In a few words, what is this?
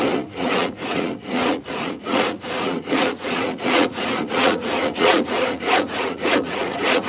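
handsaw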